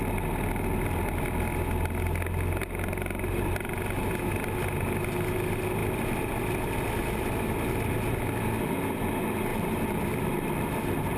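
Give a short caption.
Harley-Davidson Sportster's V-twin engine running steadily at cruising speed, recorded on board the moving motorcycle, with a steady rush of wind noise over the microphone.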